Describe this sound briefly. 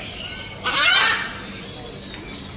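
Five short, loud, harsh bursts: parrots squawking while being misted with a hand-pump spray bottle, with the hiss of the spray mixed in.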